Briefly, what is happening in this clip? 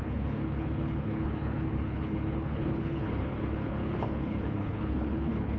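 Can-Am Maverick X3 side-by-side's turbocharged three-cylinder engine running under way at fairly steady revs.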